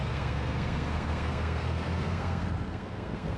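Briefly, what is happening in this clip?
Street traffic: vehicle engines running close by in slow-moving traffic.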